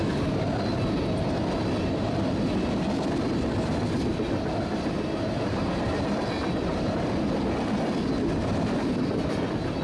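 Empty tank cars of a CSX oil train rolling past close by: a loud, steady rumble and rattle of steel wheels on the rails.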